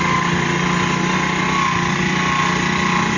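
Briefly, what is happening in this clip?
Small motorcycle engine running steadily while being ridden.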